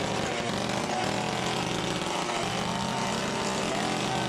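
Small petrol engine of a bicycle motor kit running steadily, freshly started and running well.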